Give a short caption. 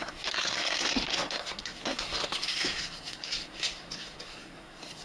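A clear plastic vacuum bag crinkling and rustling as a cardboard filament spool is pulled out of it, with a few sharp knocks among the crackle.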